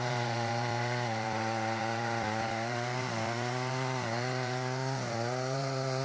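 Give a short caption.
Small petrol chainsaw running at high revs while cutting into a tree trunk, its engine pitch wavering up and down.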